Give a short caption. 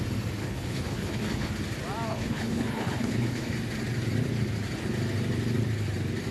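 Engines of slow, congested traffic, with motorcycles close by and buses and a truck around them, making a steady low noise that swells and eases as the vehicles creep forward.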